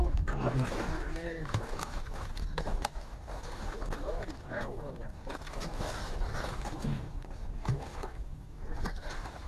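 A hooked red drum thrashing at the surface beside a kayak, with repeated sharp splashes, while a man makes a few wordless exclamations.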